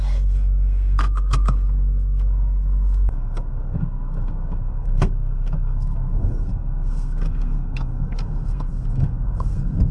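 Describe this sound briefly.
Inside the cabin of a Skoda Scala with its 1.5 TSI four-cylinder petrol engine, pulling away and driving on a wet lane.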